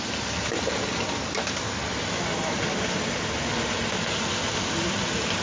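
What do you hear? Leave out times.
Flowering garlic chives sizzling in a hot wok as they stir-fry, a steady hiss. A few sharp clicks cut through it.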